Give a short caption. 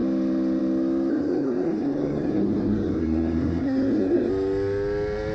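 Aprilia sport bike engine heard from on board at full racing pace.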